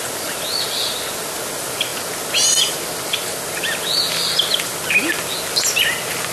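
Wild birds singing: many short, high chirping calls repeat from about half a second in, over a faint steady background hiss.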